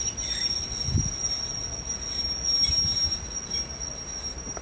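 British Rail Class 101 diesel multiple unit running away along the line, the low rumble of its underfloor diesel engines and wheels on the rails fading, with a couple of soft low thumps.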